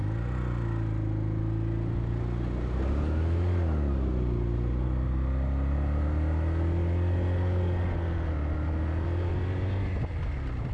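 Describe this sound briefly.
1996 Honda CD125T Benly's small parallel-twin four-stroke engine being ridden hard off-road, its note rising and falling over and over as the throttle opens and closes.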